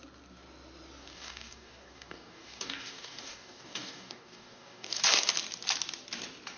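Crinkling of wrapping, with faint rustles and then a loud burst a little past four and a half seconds in, most likely a sterile instrument pouch being handled.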